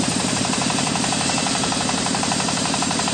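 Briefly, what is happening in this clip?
Band sawmill running and sawing lengthwise through a waru (sea hibiscus) log: a loud, steady mechanical noise with a fast, even pulsing.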